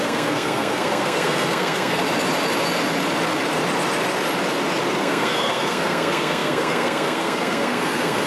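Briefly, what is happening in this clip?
Long freight train of Eas-type open coal wagons rolling past close by: a steady, loud rumble and clatter of steel wheels on the rails, with faint wheel squeal at times.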